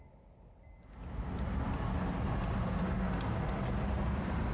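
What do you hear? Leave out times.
A car being driven, heard from inside.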